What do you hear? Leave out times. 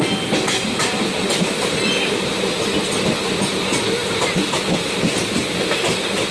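Passenger train running, heard from an open door or window of the coach: steady rumble and clickety-clack of the wheels over the rail joints.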